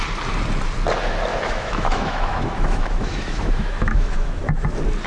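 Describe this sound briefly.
Ice hockey skate blades carving and scraping the ice in repeated strides, with wind rumbling on a helmet-mounted camera's microphone.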